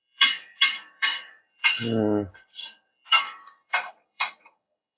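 Spoon and chopsticks scraping and clinking against a stainless steel wok-style bowl, gathering up leftover noodles, in about eight sharp strokes. A short low vocal hum about two seconds in.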